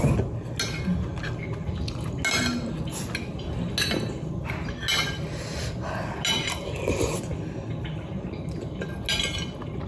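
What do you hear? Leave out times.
A metal fork and spoon clink and scrape against a ceramic plate of instant noodles in broth.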